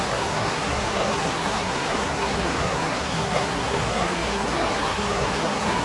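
Steady rushing of a fast-flowing river, with a couple of faint clicks.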